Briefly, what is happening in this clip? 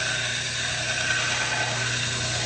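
Belt grinder running with a steel pot hook pressed against the belt, grinding a flat into the rod: a steady grinding hiss over the motor's low hum.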